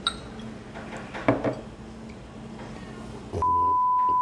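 Glass clinks as soju is poured from the bottle into a shot glass, then about three and a half seconds in a loud, steady, high beep starts: a dubbed-in censor bleep covering the shot being drunk.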